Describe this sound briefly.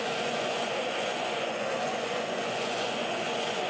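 Handheld gas torch flame burning with a steady rush as it heats aluminum square tubing to brazing temperature for HTS-735-11 rod.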